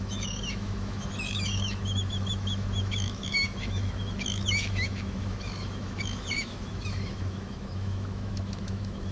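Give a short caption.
A boat's outboard motor running with a steady low hum at slow speed.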